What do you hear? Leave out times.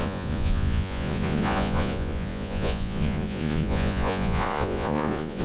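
Mountain bike riding fast down a dirt singletrack: a steady rushing noise of tyres on dirt, broken by frequent knocks and rattles as the bike goes over roots and rocks.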